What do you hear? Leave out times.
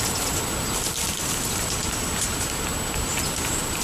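A steady rushing noise with faint crackling taps of wild turkeys pecking birdseed off pavement, and a few faint bird chirps.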